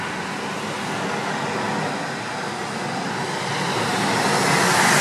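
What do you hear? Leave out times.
Road traffic noise.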